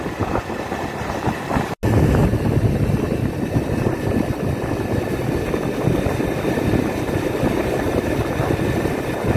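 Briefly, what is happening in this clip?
Road and traffic noise heard from a moving two-wheeler, a steady rush of wind and engine.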